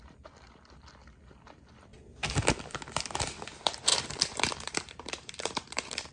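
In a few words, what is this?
plastic wrapper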